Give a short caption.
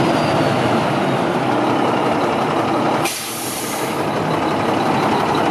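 1995 Mack CH613 tractor's diesel engine idling steadily.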